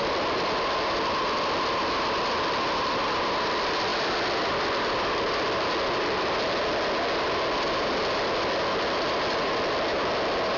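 Loud, steady rushing noise of a downhill ride on asphalt: wheels rolling and wind on the microphone, with a faint steady hum running through it.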